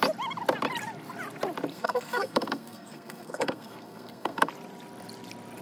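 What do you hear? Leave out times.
Kayak paddle blades dipping into and pulling through lake water, with repeated short splashes and drips.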